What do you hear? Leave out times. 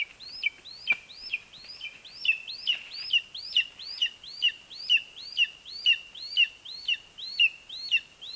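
Juvenile lesser spotted eagle calling.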